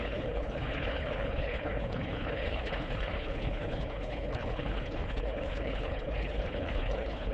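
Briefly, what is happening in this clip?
Mountain bike rolling fast downhill on a snowy, icy road.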